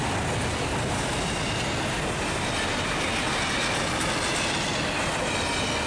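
Double-stack intermodal well cars of a freight train rolling past: a steady, loud rumble of steel wheels on rail.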